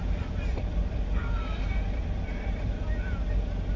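Steady low rumble of a car heard from inside the cabin, its engine running, with a couple of faint brief vocal sounds.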